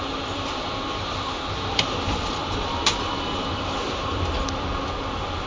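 Tram running along street track, heard from inside the cab: a steady hum and rumble, with two sharp clicks about two and three seconds in.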